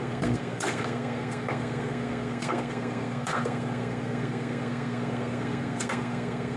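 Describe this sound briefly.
Jiffy Pop popcorn kernels popping in their aluminium pan inside a running microwave oven.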